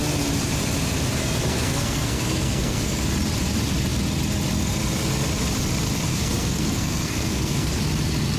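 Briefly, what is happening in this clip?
Yamaha XT1200Z Super Ténéré's parallel-twin engine running under way, its pitch drifting gently, over steady wind and road rumble.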